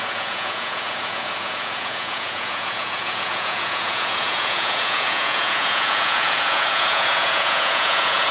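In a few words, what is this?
car engine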